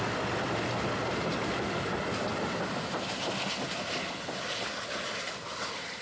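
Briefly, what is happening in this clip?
Railway coaches of a steam-hauled train rolling past close by, their wheels clicking over the rail joints, the sound fading as the train draws away.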